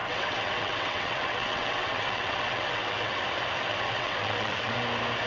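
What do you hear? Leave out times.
Shortwave static and hiss from a Sangean ATS-909X2 receiver's speaker in AM mode while it is tuned up the 31 m band, with no station coming through: the band is dead at this hour.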